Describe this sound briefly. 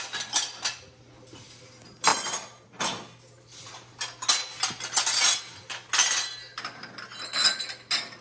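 Glassware clinking: wine glasses and drinking glasses knocking together as they are lifted off shelves and set into a metal shopping cart heaped with glasses. The clinks come in irregular clusters throughout.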